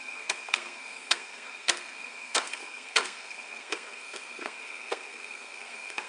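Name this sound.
wood chopping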